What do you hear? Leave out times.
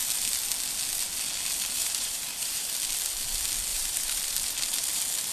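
Sausages sizzling as they fry.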